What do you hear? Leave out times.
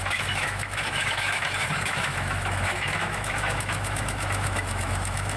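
Backhoe loader's diesel engine running steadily under hydraulic load while the backhoe arm digs, with scattered clanks and knocks from the bucket and arm.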